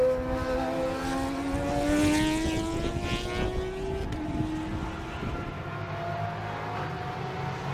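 Mazda RX-8 race car's rotary engine at full throttle, its pitch rising steadily for about four seconds as it accelerates past, then fading as it pulls away.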